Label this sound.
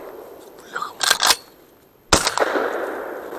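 shotgun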